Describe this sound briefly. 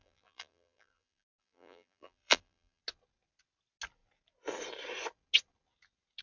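Close-miked eating of seafood-boil crab legs: chewing with sharp mouth clicks and smacks at irregular intervals.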